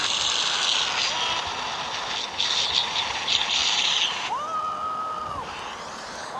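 Wind rushing over a helmet-mounted action camera's microphone as a mountain bike runs at full speed down a steep descent, a steady rush of air and tyre noise. A single held vocal call rises out of it a little past halfway.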